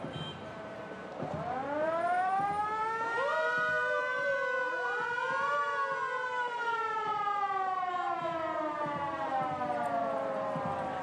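Several sirens wailing together. About one and a half seconds in they start, each rising quickly in pitch and then sliding slowly down, with fresh wails starting in again about three and a half and five seconds in.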